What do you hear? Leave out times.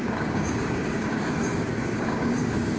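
Freight train of autorack and covered hopper cars rolling past at a grade crossing: a steady, unbroken noise of steel wheels running on the rails.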